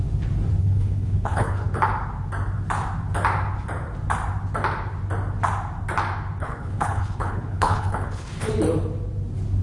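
Table tennis rally: the celluloid ball clicking off the bats and the table in a steady run of about sixteen sharp knocks, roughly two a second, one bat fitted with Meteor 8512 long-pimple rubber without sponge. A single knock follows near the end, over a steady low hum.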